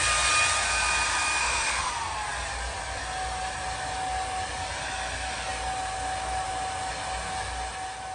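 Handheld hair dryer blowing on wet hair. Its motor whine drops in pitch and the blowing eases a little about two seconds in, then runs steady.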